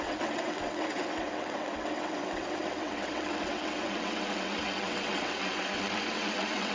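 Countertop blender running steadily, puréeing walnuts, spices and chicken broth into a smooth sauce. The motor's hum drops to a lower pitch about halfway through.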